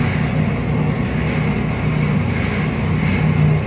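Steady low hum and hiss of a room ventilation fan.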